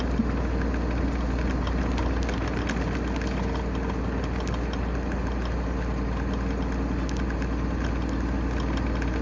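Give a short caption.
Steady engine and road noise inside a vehicle cruising on a motorway: a constant low rumble with an even engine hum over it.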